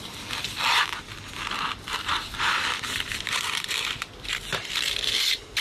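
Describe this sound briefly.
A narrow steel finger trowel scraping mortar off a pointing trowel and packing it into a brick bed joint. It makes many short, irregular scrapes of metal and gritty mortar, one after another.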